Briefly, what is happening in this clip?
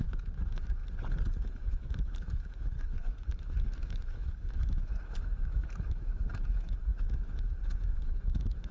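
A fatbike rolling fast down a snowy trail: a constant low rumble of wind on the camera's microphone and of the fat tyres and frame over the snow, with scattered clicks and knocks from bumps.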